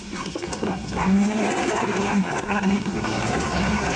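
Scooter engine accelerating, its pitch rising about a second in, dropping briefly around two and a half seconds as the throttle eases, then climbing again, over a steady rush of wind and wet-road noise.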